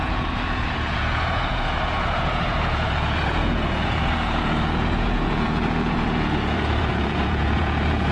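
Swaraj 744 FE tractor's three-cylinder diesel engine running steadily under load, pulling a seven-tine cultivator through dry soil.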